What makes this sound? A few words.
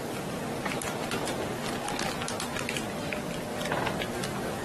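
phone keyboard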